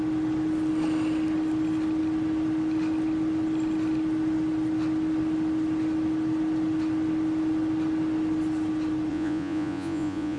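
A steady low hum at one pure pitch, unchanging throughout, with a few faint light clicks.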